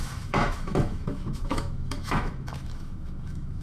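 A few sharp knocks and clatters, four or five in the first half, from a metal card tin being handled and set down on a glass counter.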